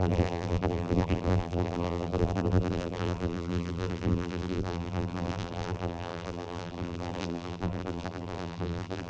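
Wind rumbling on the microphone over water churning and splashing from a pedal boat being pedalled across the lake.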